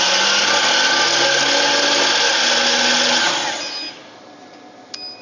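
Electric miter saw motor spinning up and running free for about three and a half seconds, then winding down with falling pitch as the trigger is released. It runs from an inverter already carrying about 2000 W of heaters, whose output sags to 85 V, so the saw sounds less powerful than it does on its own.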